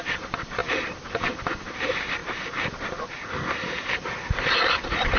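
A person breathing heavily close to the microphone while walking, in short repeated breaths that grow louder near the end.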